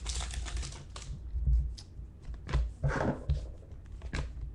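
Foil trading-card pack wrapper crinkling in the hands, then faint rustles and a few short clicks as the thick chromium cards are slid out and handled.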